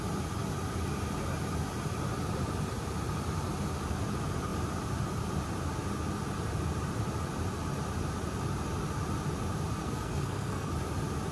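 Steady cockpit noise of a Cessna Citation Bravo descending on final approach: rushing airflow and the hum of its Pratt & Whitney Canada PW530A turbofans, even and unchanging throughout.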